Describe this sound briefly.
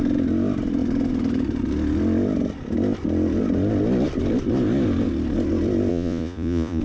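Dirt bike engine running hard over rough ground, its revs constantly rising and falling, with brief chops off the throttle.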